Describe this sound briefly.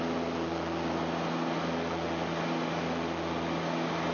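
Seaplane's propeller engines running steadily in flight, heard from inside the cabin as a constant hum with a few steady tones.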